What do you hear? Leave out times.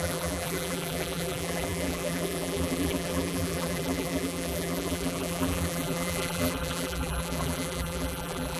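Steady drone of a tractor engine and a Case IH Axial-Flow combine harvester working close alongside, heard from inside the tractor cab.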